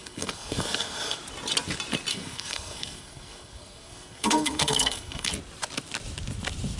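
Scattered crunching steps on snow-covered ice, then a brief clatter with a short ring about four seconds in as an ice chisel is handled. A low rumble sets in near the end.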